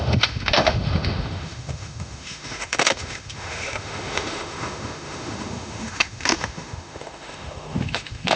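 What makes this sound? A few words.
skateboard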